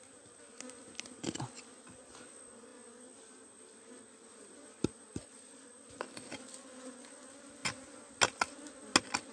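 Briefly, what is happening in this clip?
Honeybees buzzing steadily around their exposed nest.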